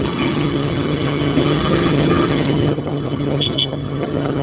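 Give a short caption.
Steady drone of small motorcycle and tricycle engines with road noise, riding in town traffic.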